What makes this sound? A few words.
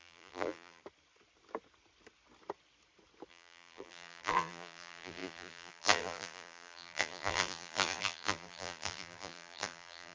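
chopping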